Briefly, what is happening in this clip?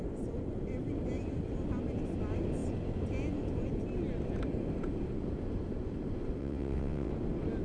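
Wind buffeting the microphone of a camera in flight on a tandem paraglider: a steady low rumble.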